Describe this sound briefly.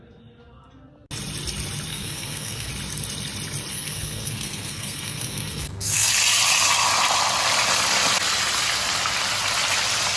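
A whole jenahak (golden snapper) deep-frying in hot oil in a wok.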